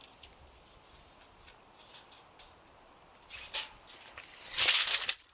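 Handling noise from a cordless drill being lifted and set on top of a wooden post: a faint knock about three and a half seconds in, then a short, louder scraping rustle about four and a half seconds in. The drill motor does not run.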